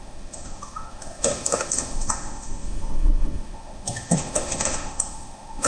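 Computer keyboard keys clicking in an irregular run as a short phrase is typed. A low rumble about halfway through is the loudest moment.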